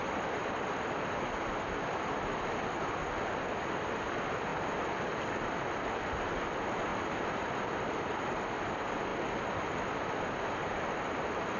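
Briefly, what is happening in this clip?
A fast, shallow stream rushing over boulders, a steady rush of water.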